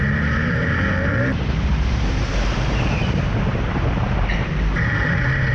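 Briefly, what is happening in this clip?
Motorcycle engine revving and accelerating, its pitch rising and falling again and again, heard in several spliced-together passes with abrupt changes at each cut.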